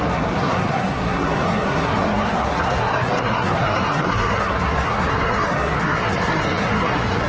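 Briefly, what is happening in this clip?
Boeing 737-700's twin CFM56 turbofan engines running at low taxi power as the airliner taxis past, a steady jet noise.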